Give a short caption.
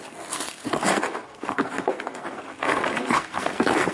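Plastic shrink wrap torn off a sealed trading-card box and crumpled by hand, with foil card packs handled: dense crinkling and crackling with many small clicks.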